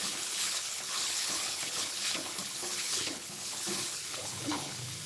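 Onions and green peas with ground spices sizzling in hot oil in a stainless steel kadai, stirred and scraped with a wooden spatula.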